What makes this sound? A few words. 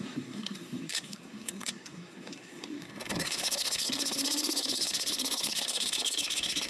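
hand saw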